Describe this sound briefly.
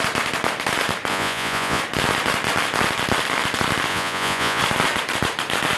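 Strings of firecrackers going off in a rapid, continuous crackle of bangs, broken by a few brief gaps.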